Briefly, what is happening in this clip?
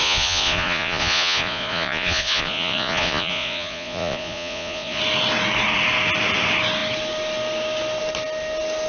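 A few handling clicks and knocks.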